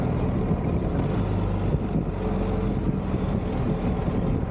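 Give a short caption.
BMW R1250GS Adventure's boxer-twin engine running at a steady riding pace on a dirt track, its note holding even throughout, with a continuous rush of wind and tyre noise.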